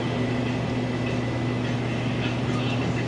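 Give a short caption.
Steady low machine hum with an even background rush, typical of workshop machinery such as cloth-cutting motors running.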